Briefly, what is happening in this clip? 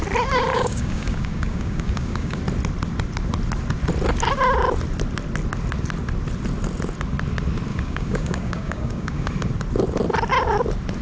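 Grey-tabby-and-white cat giving four short, pigeon-like cooing calls while being patted quickly on the lower back, a sign that it is enjoying the pats; a run of quick light taps from the patting sits between the calls over a steady low rumble.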